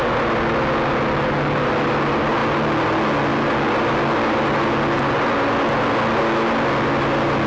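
Small quadcopter drone's propellers and motors humming steadily, heard loud and close on the drone's own microphone: an even, unchanging drone of several steady tones over rushing hiss.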